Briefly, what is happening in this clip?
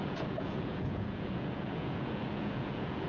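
Steady road and tyre noise inside the cabin of a Seres 3 electric SUV on the move, with a low hum and no engine note.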